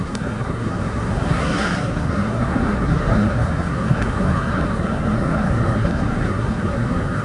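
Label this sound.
wind noise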